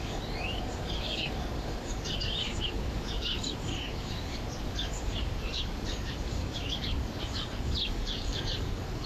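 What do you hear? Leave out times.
Small birds chirping continually, many short chirps and quick whistled glides overlapping, over a faint low rumble.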